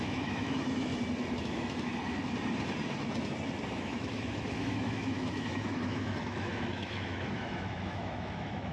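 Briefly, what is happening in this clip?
Passenger train of red-and-grey LHB coaches passing at speed close by.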